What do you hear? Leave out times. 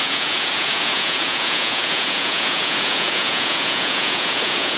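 A small waterfall's water rushing and splashing down over rock slabs, heard close up as a steady loud rush.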